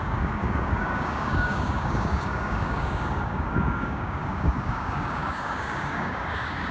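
Gusty wind rumbling on the microphone over a steady outdoor rush, with a faint thin whine in the first half from the engines of a small business jet on landing approach, gear down.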